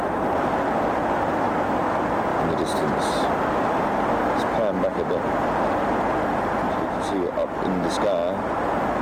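Airliner cabin noise in flight: a steady, loud rush of engines and airflow, with faint snatches of voices in the cabin a few times.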